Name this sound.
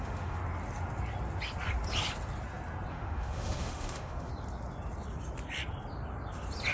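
starling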